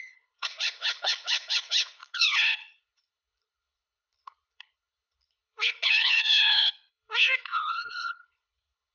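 Indian ringneck parakeet calling: a fast run of about eight shrill chattering notes, then a longer call. After a pause of about three seconds come two drawn-out calls, and more calls near the end.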